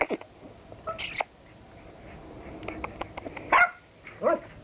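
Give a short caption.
Border collie puppies giving a few short, high yips and barks.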